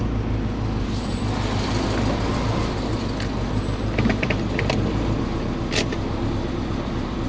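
Turbocharged Subaru Forester's EJ20 flat-four engine running at steady revs, with a few short clicks about four to six seconds in.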